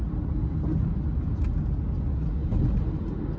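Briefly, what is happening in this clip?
Steady rumble of a car cruising at freeway speed, with tyre and road noise heard from inside the cabin.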